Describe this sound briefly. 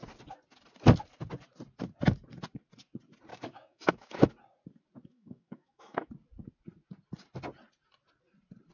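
Footsteps in rubber boots on loose wooden pallets: irregular hollow thunks and knocks.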